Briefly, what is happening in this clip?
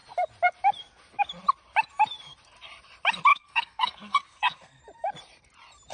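Staffordshire bull terrier whining.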